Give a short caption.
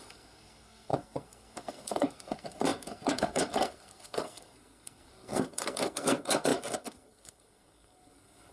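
Quick rubbing strokes made by hand, in five bursts with short pauses between.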